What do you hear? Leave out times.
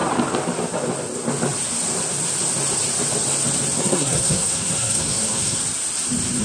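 Heavy rain pouring with a steady hiss, and two claps of thunder.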